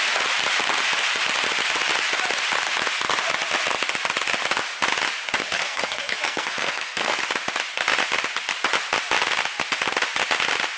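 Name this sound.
firecrackers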